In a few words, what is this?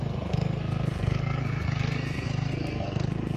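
locomotive engine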